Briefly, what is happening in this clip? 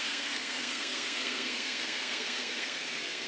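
OO gauge model Class 45 diesel locomotive running in along the track.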